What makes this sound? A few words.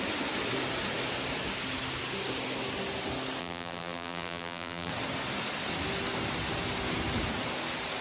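noise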